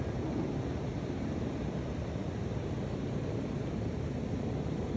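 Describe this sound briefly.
Piston-engine propeller aircraft running on the flight line.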